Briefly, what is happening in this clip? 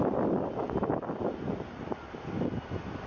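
Wind buffeting the microphone in uneven gusts.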